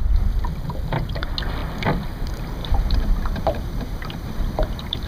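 Small water splashes and lapping against a small sailboat's hull, irregular little plops and trickles over a low rumble of wind on the microphone.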